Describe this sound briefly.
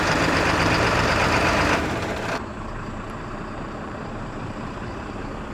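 Diesel lorry engine started after standing unused for several days.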